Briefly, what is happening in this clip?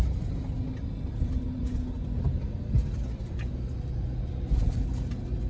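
Low, steady motor-vehicle rumble.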